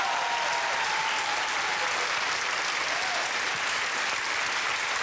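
Audience applauding steadily, a dense patter of many hands clapping that eases slightly over the seconds.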